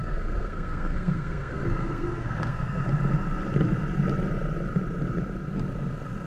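H0e narrow-gauge model of an ÖBB class 2095 diesel locomotive running along the track: a steady whine over a low rumble, with a few faint clicks.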